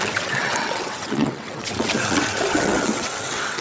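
A wooden rowboat being rowed on calm water: oar blades dipping and splashing, with a couple of sharp wooden knocks from the oars.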